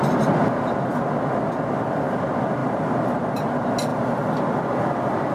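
Steady cabin noise of a Boeing 777-300ER airliner in cruise: an even rush of air and engine noise, with a few faint clicks near the start and again about three and a half seconds in.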